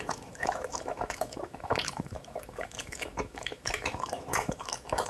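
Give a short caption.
Close-miked chewing of hamburger-shaped gummy candy: a steady stream of small clicks and smacks from the mouth, with a bite taken from the gummy along the way.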